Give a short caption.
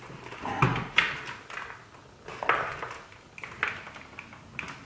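Plastic intercom clip mount being worked onto a helmet shell by hand: scattered scraping, rustling and small plastic clicks.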